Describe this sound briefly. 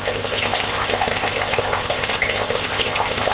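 Small pump-driven pond fountain: water from its jet splashing and trickling back onto the pond surface, a steady, even splashing with countless small droplet ticks.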